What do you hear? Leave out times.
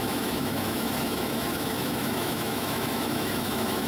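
Steady rushing noise of the gas burners under a dosa griddle, with the batter cooking on the hot iron.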